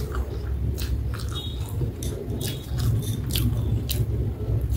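Close-up mouth sounds of a person chewing a mouthful of chicken hakka noodles, with frequent small wet clicks and smacks. A low steady hum runs underneath.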